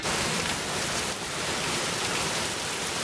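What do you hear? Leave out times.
Heavy wind-driven summer storm rain pouring down steadily as a dense, even hiss, with a few sharp ticks.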